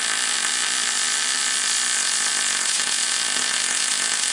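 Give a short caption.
MIG welder arc running as a captive nut is welded onto a steel mounting plate.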